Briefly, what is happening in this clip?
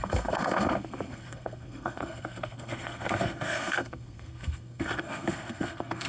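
Baseball trading cards being slid out of a cardboard-and-plastic pack box and set onto a stack, a few short bursts of cards and cardboard rubbing and scraping against each other.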